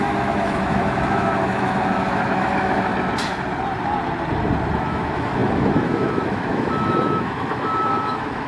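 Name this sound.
reversing alarm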